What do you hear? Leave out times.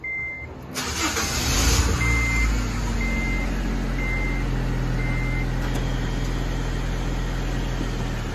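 Honda Civic being started: dashboard chimes beep in short groups.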